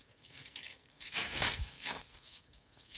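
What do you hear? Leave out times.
Irregular rustling, scraping and crunching as a cow hide is handled and tied down on the snow, with boots shifting in crusted snow and dry grass.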